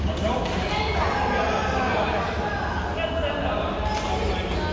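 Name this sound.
badminton shuttlecock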